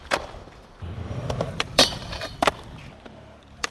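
Skateboard on concrete: wheels rolling, sharp clacks of the board popping and landing, the loudest about two seconds in, and trucks scraping along a metal rail.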